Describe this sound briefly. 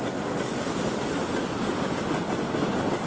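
VL80K electric locomotive passing at the head of a freight train.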